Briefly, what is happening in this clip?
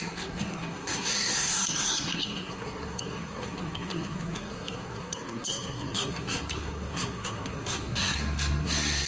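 A 30-day-old cockatiel chick makes raspy begging calls in several short bursts while it feeds on hand-feeding formula from a spoon, with light clicks in between.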